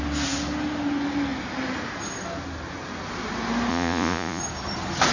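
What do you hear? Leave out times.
Natural-gas Mack LEU garbage truck with an Amrep automated side-loader body pulling up, its engine note rising and falling, with an air-brake hiss and a high brake squeal as it stops.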